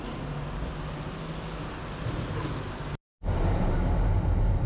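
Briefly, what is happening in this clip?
Street noise with traffic, a steady rumble.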